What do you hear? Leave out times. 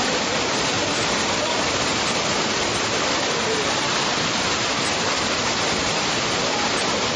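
Waterfall pouring steadily: a loud, unbroken rush of falling water.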